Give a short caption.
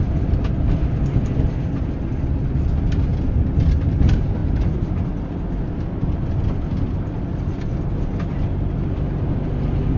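Steady road and engine rumble of a motorhome driving on an open road, heard inside the cab, with a few faint rattles.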